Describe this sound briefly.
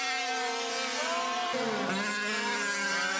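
Several 1/5-scale gas RC trucks' small two-stroke engines buzzing and revving together, their pitches rising and falling as they race.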